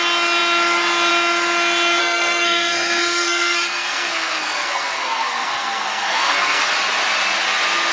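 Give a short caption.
Erbauer router fitted with a 12.7 mm Trend round-over bit running at speed and cutting a rounded edge into a southern yellow pine shelf: a steady high whine over the rasp of the cut.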